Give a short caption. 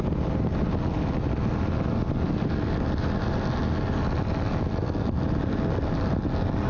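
28-foot Nordic Heat V-hull powerboat cruising at speed: a steady engine note under the rush of the hull over the water, with wind buffeting the deck-mounted microphone.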